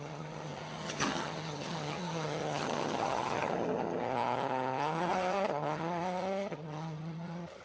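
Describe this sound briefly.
Rally car engines, among them a Suzuki SX4 WRC, running hard past the microphone, the revs rising and falling through gear changes and lifts.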